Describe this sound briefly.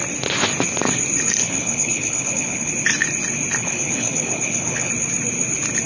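Night insects trilling steadily in two high, unbroken tones.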